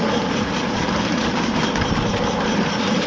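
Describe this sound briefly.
Steady rolling noise of a 7½-inch gauge miniature passenger train's wheels on the track, heard from on board a moving car.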